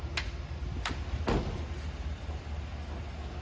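A car's side door shut with one solid thud a little under one and a half seconds in, just after a sharp click, over a steady low rumble.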